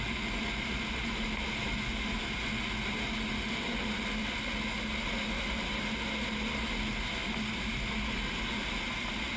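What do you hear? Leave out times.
Steady rush of air over a glider's canopy in flight, heard from inside the cockpit, with a steady low hum underneath.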